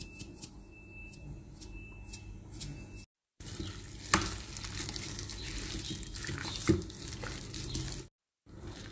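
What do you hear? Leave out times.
A run of quick, light clicks.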